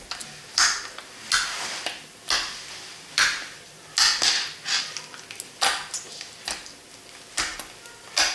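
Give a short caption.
Clear dish soap slime being squeezed, stretched and pressed by hand, giving wet sticky clicks and pops.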